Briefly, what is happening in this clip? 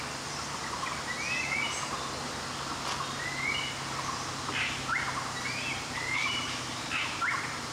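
Forest birdsong.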